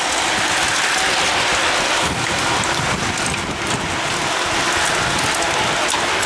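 A large pack of mountain bikes riding past in a mass start: a steady rush of knobby tyres and freewheels on tarmac, loudest about a second in.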